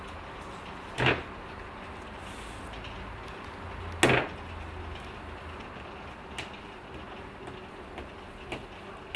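Lump of potter's clay slapped down hard on a work table, twice, about three seconds apart, while it is being wedged; lighter knocks follow near the end as it is kneaded.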